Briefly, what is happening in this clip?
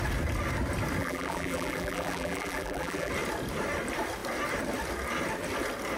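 Steady rushing noise of riding a bicycle: tyres rolling on pavement and air moving past the microphone.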